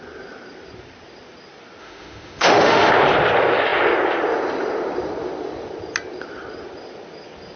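A single scoped rifle shot about two and a half seconds in, its report trailing off in a long echo over several seconds. A small sharp click follows a few seconds later.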